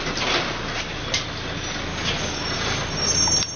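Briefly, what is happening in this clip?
Scania MaxCi low-floor city bus pulling in to a stop, its engine running under rattles inside the cabin.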